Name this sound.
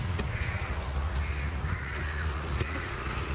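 crow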